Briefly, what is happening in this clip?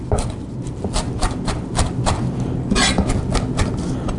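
Yaxell Dragon Fusion chef's knife rock-chopping parsley on a plastic cutting board.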